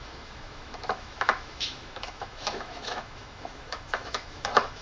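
Irregular light clicks and taps of small metal smog-pump parts being handled and cleaned, starting about a second in, with the loudest clicks near the end.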